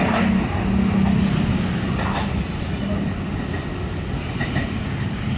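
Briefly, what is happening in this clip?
JR 205 series electric commuter train (KRL) running: a steady low hum with a few scattered clicks and knocks.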